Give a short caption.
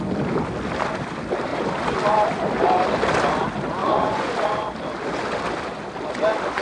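Wind buffeting the microphone and water washing against the hull of a large paddled canoe. The crew's voices come through faintly at times.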